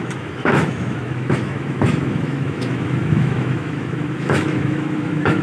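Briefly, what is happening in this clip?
Heavy meat cleaver chopping boneless buffalo meat into cubes on a wooden log chopping block: sharp, irregular chops, over a steady low hum.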